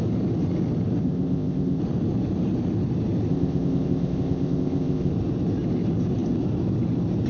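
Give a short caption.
Steady cabin noise of an Airbus A330 airliner in its climb after takeoff: an even, deep rush of engine and airflow noise heard from inside the passenger cabin.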